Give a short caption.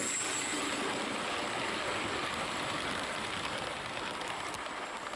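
Hornby OO gauge model of the steam locomotive 71000 Duke of Gloucester running along model railway track hauling six coaches, with a steady rolling rattle of wheels on rail.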